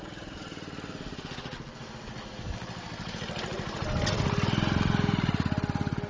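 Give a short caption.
A small engine passing close by.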